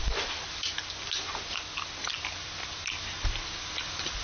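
Eating sounds of strawberry ice cream studded with chocolate chips: a low bump at the start, then sharp clicks about twice a second from chewing and the metal spoon working in the paper cup.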